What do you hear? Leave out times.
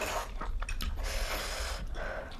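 People eating noodles: slurping and chewing.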